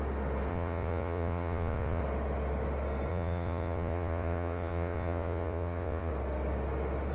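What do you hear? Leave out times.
Case 1107 EX single-drum road roller's diesel engine running loud and steady as the machine is driven, heard from the operator's seat.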